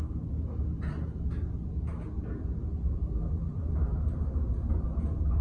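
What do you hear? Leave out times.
Steady low rumble under a series of sharp clicks and knocks from a United States SoftTouch traction service elevator: its buttons being pressed and its doors working.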